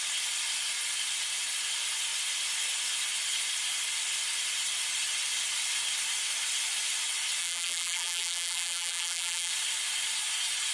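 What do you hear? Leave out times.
Plasma cutting torch on a CNC plasma table cutting 1/8-inch aluminum plate.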